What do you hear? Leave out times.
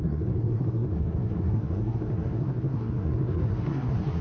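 CFMoto 300SS single-cylinder engine idling steadily at a standstill, while cars pass close by several times in swells of tyre and engine noise.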